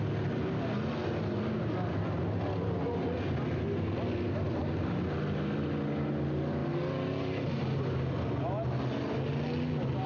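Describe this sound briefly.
A pack of dirt-track sport modified race cars running laps, several V8 engines layered together. Their pitch rises and falls as the cars accelerate and back off around the oval.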